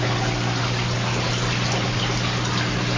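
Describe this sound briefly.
Reef aquarium's water circulation running: a steady pump hum under continuous trickling, splashing water.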